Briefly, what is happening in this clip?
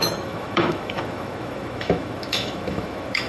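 Hands working at a plastic food processor's bowl and lid: a few separate light clicks and taps.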